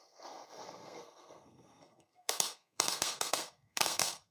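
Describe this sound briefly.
Rooster-shaped firecracker (petasan ayam) fizzing as it sprays sparks.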